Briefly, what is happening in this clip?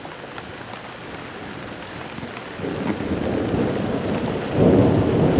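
Steady rain from a supercell thunderstorm.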